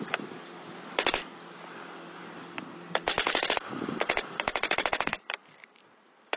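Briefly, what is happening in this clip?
Hammer striking nails into a wooden birdhouse box made of old boards, in several quick runs of rapid, evenly spaced taps with short pauses between.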